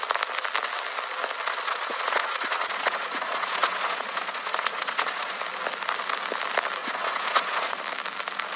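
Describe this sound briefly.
Steady crackle and hiss, dense with small random clicks, the surface noise of an old-film crackle effect.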